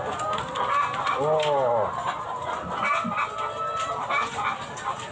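Chickens in a coop clucking repeatedly, in short calls, with one longer rising-and-falling call about one and a half seconds in.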